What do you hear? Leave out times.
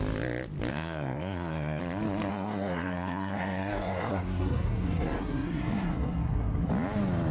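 Motocross bike engines revving hard and falling off again and again, the pitch sweeping up and down with each throttle change and gear shift, with brief drops in loudness now and then.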